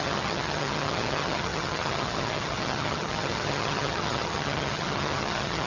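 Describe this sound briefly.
Steady rush of a mountain stream's white-water rapids tumbling over boulders, an even noise that does not change.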